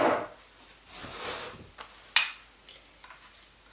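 Objects being handled on a wooden worktop: a loud knock at the start, a brief rustle about a second in, then a sharp click a little over two seconds in, followed by a few faint ticks.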